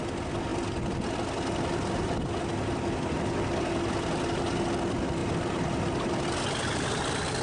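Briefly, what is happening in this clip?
BR Class 37 diesel locomotive hauling a train, heard from an open carriage window. First comes the steady running noise of the coaches on the rails.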